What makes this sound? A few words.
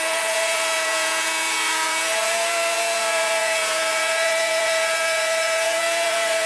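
router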